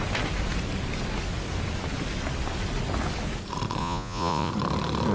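Fountain water splashing steadily. From about three and a half seconds in, a man snores with whistling notes over the splashing.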